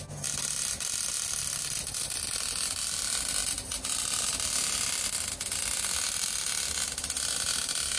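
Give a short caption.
Wire-feed (MIG) welder running a bead on a steel trailer frame: a steady crackling arc hiss, broken by a few short pauses between welds.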